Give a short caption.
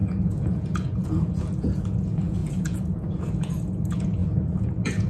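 People eating baked chicken and rice: wet chewing and mouth sounds with scattered sharp clicks, over a steady low hum.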